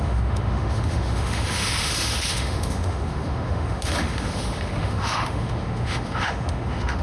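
A rake splashing and dragging through leaves and pine needles in shallow floodwater, clearing debris off a clogged submerged drain, in a few separate strokes starting about one and a half seconds in. A steady low rumble runs underneath.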